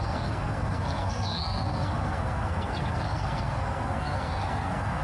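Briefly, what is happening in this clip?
Outdoor ambience.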